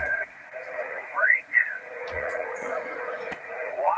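Single-sideband amateur radio voice net heard through a receiver: static hiss cut off above the voice band, with fragments of a distant operator's voice. Partway through, a steady low whistle of a heterodyne tone comes in and runs on.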